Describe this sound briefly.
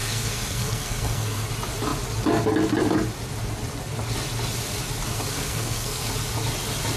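Chopped onions sizzling in hot oil in a kadai.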